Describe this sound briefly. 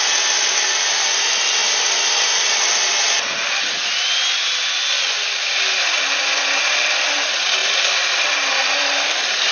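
Vintage Milwaukee 2-horsepower electric chainsaw with a 36-inch bar and rip chain, rip-cutting a holly log lengthwise under load.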